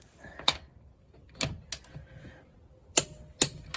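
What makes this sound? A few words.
hand tools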